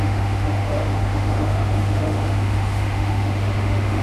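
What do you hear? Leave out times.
Steady low hum with a faint even hiss.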